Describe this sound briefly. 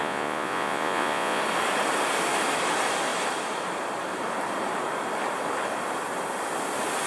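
Rough ocean surf breaking on a sandy beach.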